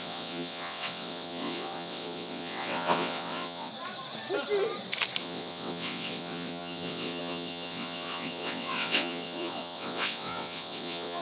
Kadogawa, Miyazaki, Japan - Before Bedtime at a Campsite in Miyazaki
I don't remember the name of this campsite, but I made this recording while waiting for the embers of our fire to die down and kids to calm down and go to bed.
宮崎県, 日本